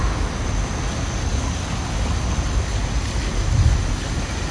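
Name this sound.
wind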